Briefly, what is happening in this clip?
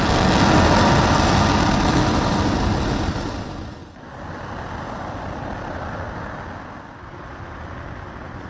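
RS-25 liquid-hydrogen rocket engine firing on a test stand, a steady, loud rushing noise of the exhaust.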